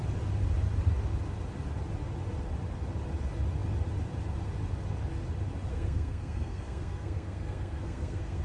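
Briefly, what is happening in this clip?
Car driving along a road: a steady low rumble of tyres and engine.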